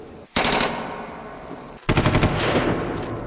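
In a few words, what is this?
gunfire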